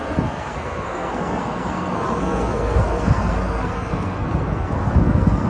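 City street ambience: a steady wash of road traffic, swelling slightly midway, with wind buffeting the microphone in low gusts.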